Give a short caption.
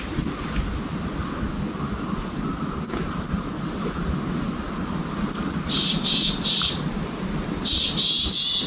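Small songbirds calling in woodland.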